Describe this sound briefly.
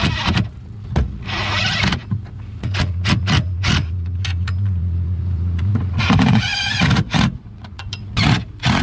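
Hand ratchet clicking in runs of quick strokes as the steering column's mounting bolts are run in, over a steady low hum.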